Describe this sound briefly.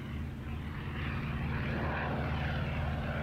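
Focke-Wulf Fw 44 J Stieglitz biplane's seven-cylinder Siemens-Halske Sh 14 radial engine and propeller droning steadily in flight.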